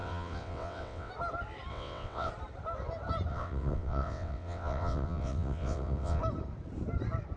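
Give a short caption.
A flock of Canada geese honking, many calls overlapping.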